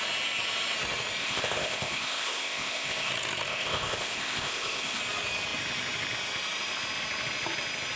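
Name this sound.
hand mixer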